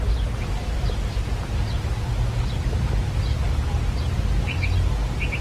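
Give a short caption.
Outdoor ambience: small birds chirping faintly in short, repeated calls over a low steady rumble.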